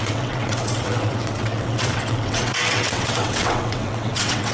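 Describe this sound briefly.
Metal tongs clicking and paper bags rustling as freshly fried chicken pieces are packed.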